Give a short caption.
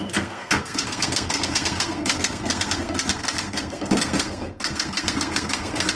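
A 1960 Olympia SG-1 standard manual typewriter typed on quickly: a steady rapid clatter of keys and typebars striking the platen, with a few brief pauses.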